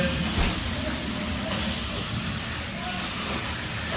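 RC racing buggies running together around an indoor dirt track, a steady mixed noise of motors and tyres echoing in a large hall.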